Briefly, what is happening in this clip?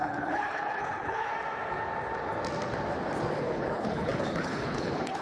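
Indoor futsal in a large echoing hall: players' voices calling out, with the ball's kicks and bounces on the wooden floor.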